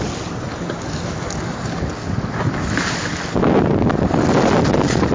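Wind buffeting the microphone over water splashing along a boat's hull. About three and a half seconds in it turns much louder and rougher, with a few sharp clicks.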